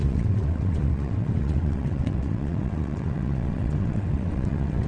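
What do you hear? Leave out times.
Steady low rumble of a moving vehicle's road and engine noise, heard from inside the cabin.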